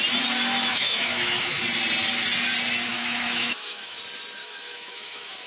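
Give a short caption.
DeWalt corded circular saw ripping a 2x3 wooden board lengthwise along its edge guide, cutting steadily through the wood.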